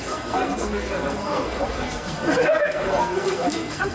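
Chatter of passers-by, several voices talking at once, with one voice close by and louder a little past the middle.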